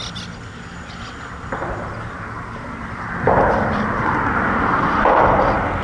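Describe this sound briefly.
Sharp knocks on a fishing kayak.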